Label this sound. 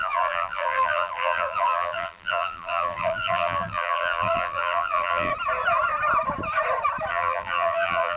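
beagle pack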